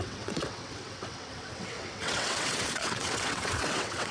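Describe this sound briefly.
Toy figure packaging being handled: a few light clicks.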